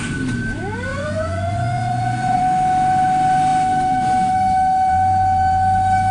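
Fire engine siren winding up in pitch about half a second in and then holding a steady tone, heard from on board the responding truck, with the truck's engine running underneath.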